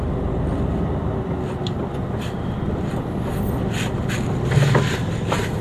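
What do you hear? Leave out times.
Mercedes-Benz Actros truck's diesel engine running steadily.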